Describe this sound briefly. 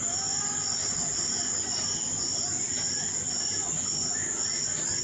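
Crickets chirping faintly.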